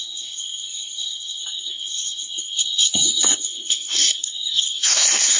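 Footsteps crunching through dry fallen leaves: a few light crunches about halfway through, then loud crunching near the end. A steady high-pitched whine goes on underneath.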